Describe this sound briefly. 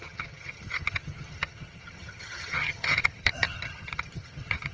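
Shoes and hands scuffing and knocking on the rough stone blocks of a harbor breakwall, many short irregular knocks, over wind on the microphone and water lapping against the rocks.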